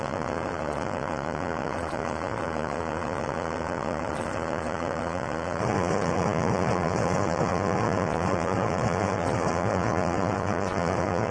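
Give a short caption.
Diesel engine of a heavy recovery truck running steadily as its crane lifts an aircraft cockpit section.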